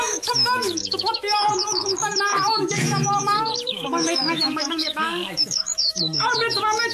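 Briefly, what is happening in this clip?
Birds chirping in a dense, continuous run of short calls, with a voice and a steady held tone underneath.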